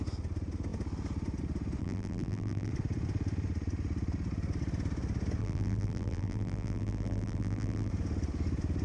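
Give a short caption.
Dirt bike engine running steadily as the bike is ridden along a rough trail, heard from the rider's helmet.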